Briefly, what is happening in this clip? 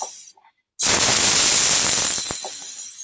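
A woman's voice making a long hissing 'sss'.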